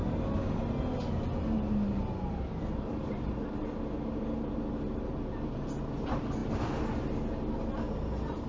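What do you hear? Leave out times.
Mercedes-Benz O530 Citaro city bus heard from inside while under way: the diesel engine runs steadily.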